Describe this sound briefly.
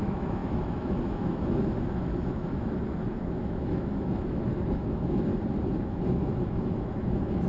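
Steady low rumble of tyre, road and engine noise inside a car cabin while driving at highway speed.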